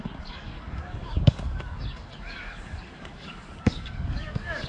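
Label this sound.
ball kick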